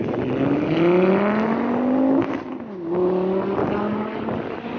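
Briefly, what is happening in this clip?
2005 Volvo S60R's turbocharged five-cylinder, straight-piped through a cat-delete downpipe and a resonator-less catback, accelerating hard.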